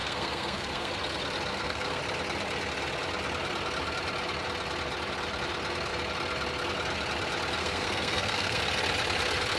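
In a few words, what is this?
truck engine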